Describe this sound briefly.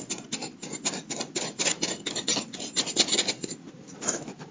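A large knife blade jabbing and scraping into dry, hard soil to dig out a small hole. A short burst of strokes comes first.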